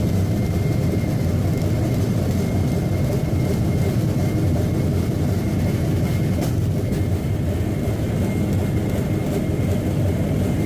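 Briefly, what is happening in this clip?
Steel wheels of a pedal rail bike rolling along the rails.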